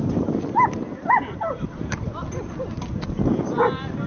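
Soccer match sound with wind on the microphone, a few short shouts from players, and several sharp knocks of a ball being kicked.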